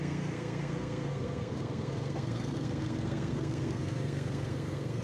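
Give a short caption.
Small motorcycle engine running steadily on the move, with wind and road noise.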